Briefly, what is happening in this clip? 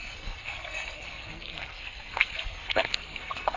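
Wet mud and shallow muddy water squelching and sloshing as a person wades and digs through it by hand, with scattered small splashes.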